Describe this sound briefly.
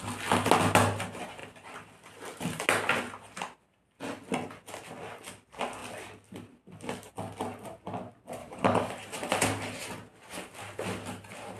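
Plastic stretch wrap and packing tape crinkling, crackling and tearing as a parcel is peeled and cut open with scissors, in an irregular run of rustles and sharp clicks.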